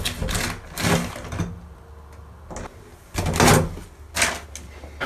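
A few short clattering rattles at a uPVC front door, each lasting a fraction of a second, the loudest about three seconds in.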